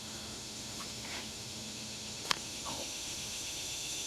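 Steady high-pitched insect chorus, growing slightly louder toward the end, with one sharp click about two and a half seconds in.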